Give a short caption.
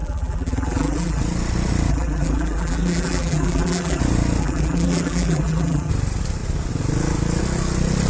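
Trials motorcycle engine running at low to moderate revs, its note rising and falling with the throttle as the bike rides down a rough dirt forest trail.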